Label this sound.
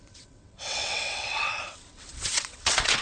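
sigh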